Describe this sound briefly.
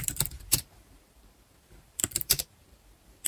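Typing on a tablet's backlit keyboard case: runs of quick key clicks in bursts, broken by short pauses.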